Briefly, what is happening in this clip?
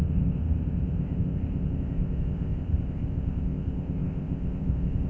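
Steady low rumble and drone of a container ship under way, its machinery giving a constant low hum.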